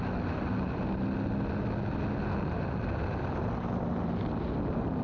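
Aprilia Tuono V4's 1100 cc V4 engine running at a steady highway speed, heard from the rider's seat under heavy wind rush over the onboard microphone.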